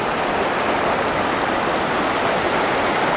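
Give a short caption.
Goat River running over a shallow stony bed: a steady rushing of flowing water.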